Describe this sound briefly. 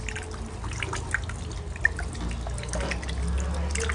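Water dribbling and dripping from a small plastic bottle onto potting soil in a pot, with small irregular ticks and rustles of hands working the soil.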